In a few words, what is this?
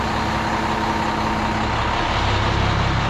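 concrete mixer truck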